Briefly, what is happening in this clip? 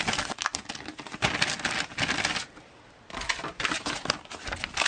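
Crinkling and rustling of MRE packaging as a food pouch is slid out of its cardboard sleeve and the plastic flameless ration heater bag is handled. The sound comes on and off.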